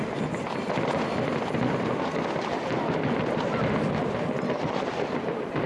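Aerial fireworks shells bursting in a rapid, unbroken barrage: many crackles and bangs overlapping with no gaps.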